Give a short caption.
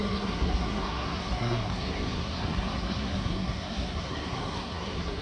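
Seibu Red Arrow limited express train heard from inside while running: a steady rumble of wheels on the rails with a hum from under the floor. A few faint whining tones drift slowly lower in pitch.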